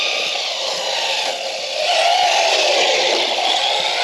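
Traxxas Slash 4x4 VXL R/C truck's brushless motor whining as it drives on pavement, the pitch sliding down and back up as the throttle changes, with tyre hiss underneath. It gets louder about two seconds in as the truck comes close.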